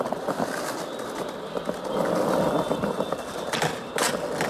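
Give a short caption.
Skateboard wheels rolling over asphalt and concrete, swelling and fading as the board passes, with several sharp clacks of the board striking the ground.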